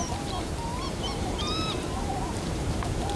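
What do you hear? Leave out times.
A flock of waterbirds calling: many short calls that rise and fall, some lower and some higher-pitched, overlapping throughout over a low steady hum.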